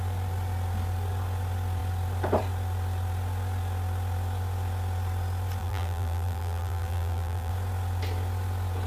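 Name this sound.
hum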